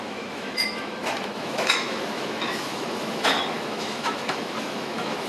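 Restaurant kitchen being cleaned up: a steady rushing noise with scattered clinks and knocks, about half a dozen, the sharpest about one and a half and three seconds in.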